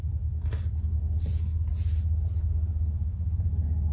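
Paper being handled: a light tap, then soft rustling and sliding of planner pages and sticker sheets, over a steady low hum.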